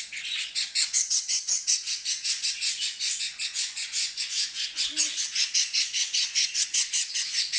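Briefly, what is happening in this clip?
Baby budgerigars squawking in a rapid, harsh, high-pitched string of calls.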